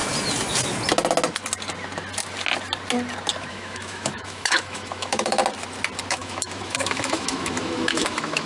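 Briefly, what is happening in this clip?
Hand-tool demolition work at an old brick wall and its window: irregular sharp taps, knocks and clinks, with a few heavier strikes.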